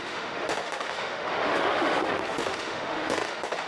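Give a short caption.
Fireworks shells bursting overhead: about six sharp bangs at irregular intervals, with a steady noisy crackle between them.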